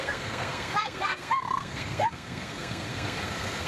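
Sea waves breaking and washing over a rocky shore: a steady rush of surf. In the first half, a few short, high calls rise and bend in pitch over it.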